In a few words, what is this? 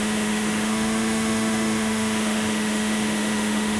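boat engine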